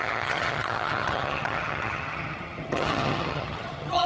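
Table tennis rally: a plastic ball being hit back and forth, sharp clicks off the rackets and table several times over a steady low hall ambience, the loudest hit about three seconds in.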